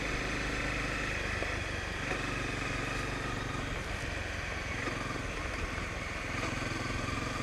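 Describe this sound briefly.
Honda CRF250L's single-cylinder four-stroke engine running steadily while riding.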